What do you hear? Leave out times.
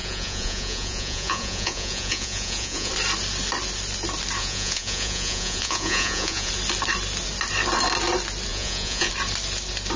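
Chopped onions sizzling steadily in ghee and butter in a frying pan as they are sautéed toward golden, with a metal spatula scraping and clicking against the pan as they are stirred.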